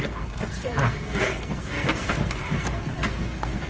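Shop background: a steady low hum with faint, distant voices and a few light clicks and taps scattered through it.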